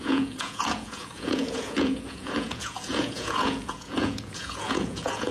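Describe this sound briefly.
Crushed ice being bitten and chewed close to the microphone.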